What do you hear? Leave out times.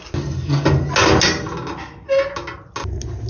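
Split firewood knocking and clattering against the iron of a wood-burning stove as logs are loaded into it.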